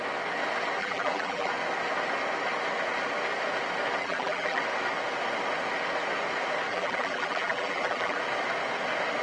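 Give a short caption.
Drill press running off a phase converter, a steady electric motor hum.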